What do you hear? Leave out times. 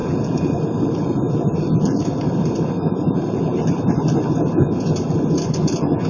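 An Airbus A320 heard from inside the cabin during its takeoff roll: the engines at takeoff power and the run along the runway make a loud, steady rumble with a faint steady whine on top.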